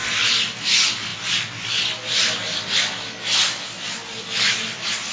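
Chalkboard duster wiping chalk off a chalkboard in quick back-and-forth strokes, about two a second, a dry scrubbing rub.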